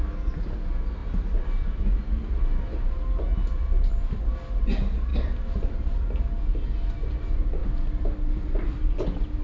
mettmann, kreuzstrasse, schritte, glocken
schritte in kleiner gasse auf steinpflaster, mittagsglocken der st. lambertus kirche
soundmap nrw: social ambiences/ listen to the people - in & outdoor nearfield recordings